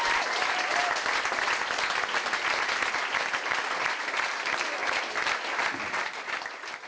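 Audience applauding steadily, the dense clapping fading out near the end.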